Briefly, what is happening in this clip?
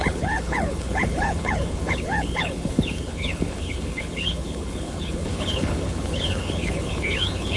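Outdoor country ambience: small birds chirping over and over in short calls.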